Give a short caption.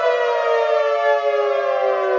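A wailing siren.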